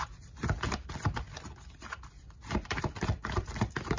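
A tarot deck being shuffled by hand: a string of quick papery flicks and rustles of the cards, in two spells, about half a second in and again from about two and a half seconds in.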